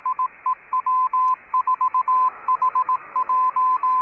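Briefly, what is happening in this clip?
Morse code (CW) signal received on a shortwave receiver: a tone of about 1 kHz keyed in dots and dashes over receiver hiss.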